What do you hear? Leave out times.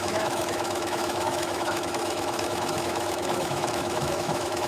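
Bernina B 335 electric sewing machine stitching at a steady, even speed: a fast run of needle strokes over a constant motor hum.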